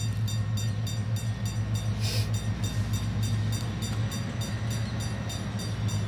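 Diesel freight locomotive running as it approaches, a steady low engine rumble, with a faint fast regular ticking over it.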